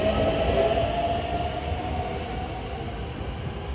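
Hankyu Railway electric commuter train running past the platform: a steady motor whine over wheel and rail rumble, fading gradually as the train moves away.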